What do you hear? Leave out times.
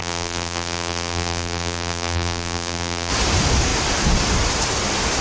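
Heavy rain pouring down on a flooded street: a steady hiss of rain and running water.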